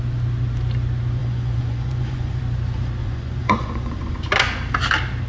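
A steady low machine hum, with a sharp click about three and a half seconds in and a brief clatter of light knocks near the end.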